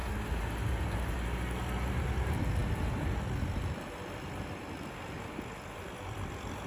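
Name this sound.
tractor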